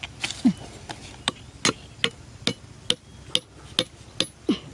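A hammer striking the spine of a steel cleaver blade, driving it into the ground: a few light taps, then steady sharp blows about two a second, each with a brief metallic ring.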